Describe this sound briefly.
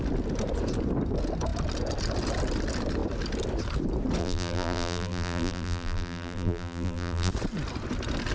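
Wind rushing over the action camera's microphone and the knobby tyres of an Orbea Rise electric mountain bike rolling fast over a dirt trail, with frequent clicks and rattles from the bike over bumps.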